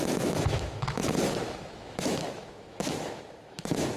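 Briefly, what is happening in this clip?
Aerial fireworks going off in a continuous rapid barrage.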